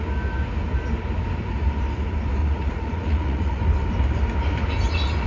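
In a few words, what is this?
freight train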